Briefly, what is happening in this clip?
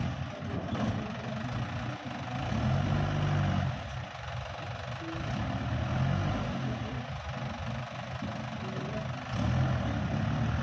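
Isuzu 4JA1 four-cylinder diesel of a six-wheel E-taen farm dump truck running and revving up several times as the truck is worked and driven.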